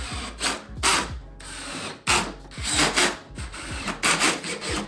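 DeWalt Atomic cordless drill/driver driving screws through a door hinge into the jamb, in a series of short stop-start bursts. Its clutch is set to 6, so it ratchets as each screw seats.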